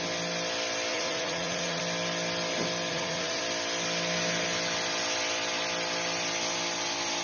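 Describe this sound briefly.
WAP Combate 2600 electric pressure washer running steadily, its induction motor and pump giving a steady hum under the hiss of the high-pressure water jet striking a concrete floor.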